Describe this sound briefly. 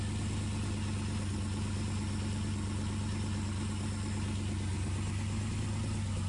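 LS V8 engine idling steadily, its ignition timing locked at a fixed value by the engine computer for a static timing check with a timing light.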